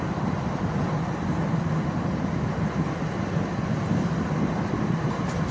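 Steady low rumble inside an Intercités passenger train carriage running at speed on the rails.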